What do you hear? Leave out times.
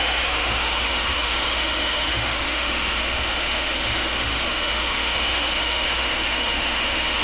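Random orbital sander running steadily with a high whine while buffing the excess finish off small wooden box panels held against its pad.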